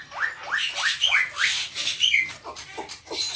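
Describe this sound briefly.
Black-winged mynas (white starlings) calling.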